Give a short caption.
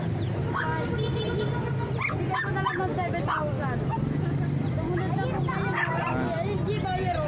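Dogs barking and yipping in short bursts over a crowd talking.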